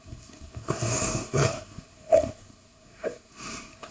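Two puppies play-fighting: breathy snorting and snuffling, a sharp short yip about two seconds in, then a smaller yip a second later.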